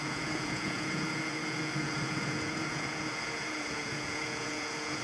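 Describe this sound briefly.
Motorboat engine running at speed while towing a banana boat, over a steady rush of wake and wind.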